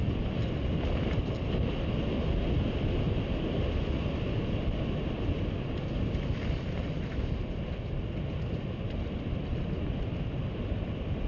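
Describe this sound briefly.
Steady riding noise of a bike moving fast over a dirt forest trail: wind buffeting the camera microphone mixed with tyre and frame rattle over the bumpy ground.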